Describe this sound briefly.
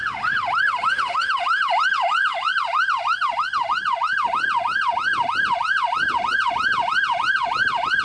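A steady rush of rain and wind noise with a few knocks.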